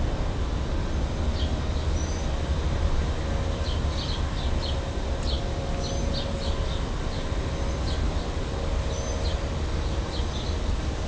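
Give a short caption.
Steady low rumbling background noise.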